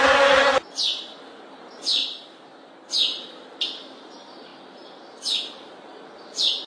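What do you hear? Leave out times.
A run of separate animal recordings.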